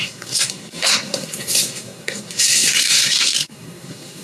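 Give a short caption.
Clear plastic wrapping rustling and crackling as hands pull it off a cardboard box.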